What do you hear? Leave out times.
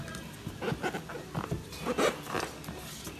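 Hands rubbing, sliding and tapping on a cardboard MacBook Air retail box, heard as short, irregular scrapes and soft taps.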